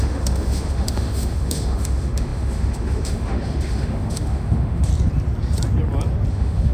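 A steady low rumble with indistinct voices and scattered short clicks.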